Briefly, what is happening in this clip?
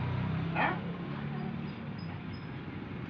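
Road traffic background.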